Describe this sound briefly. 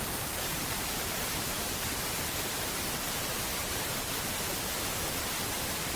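White noise test signal: a loud, steady, even hiss that does not change.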